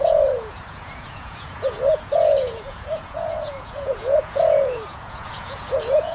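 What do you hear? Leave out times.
Spotted dove cooing repeatedly.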